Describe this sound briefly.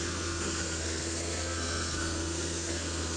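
Motor grader's diesel engine running steadily: an even, deep drone with a constant hum above it.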